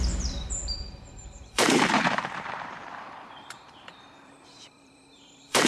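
Two shotgun blasts about four seconds apart, each followed by a long echo that fades away. The first shot misses the Rio Grande turkey gobbler and the second kills it.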